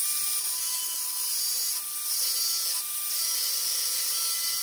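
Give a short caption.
Angle grinder cutting a steel flat bar, a steady whine that dips in pitch now and then as the disc bites.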